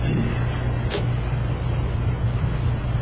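Steady low hum of the meeting room's background noise, with a single sharp click about a second in.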